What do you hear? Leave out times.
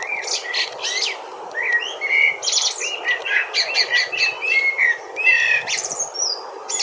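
Common blackbird singing fluted, warbling phrases, mixed with other birds chirping, over a steady background noise.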